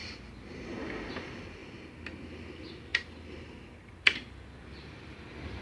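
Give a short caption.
Toggle switches and control knobs on a Gradiente A-1 power amplifier and P1 preamplifier being worked by hand, giving four or so sharp separate clicks.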